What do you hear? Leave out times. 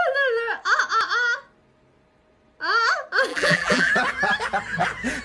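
Steady 1 kHz test-tone beep, the kind played with TV colour bars.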